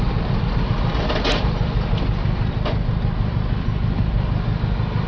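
Steady rumble of a car in slow highway traffic, heard inside the cabin through a dashcam microphone, with one sharp click about a second in and fainter ticks after it.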